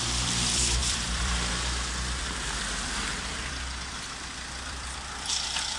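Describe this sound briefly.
A motor vehicle passing close on a wet street.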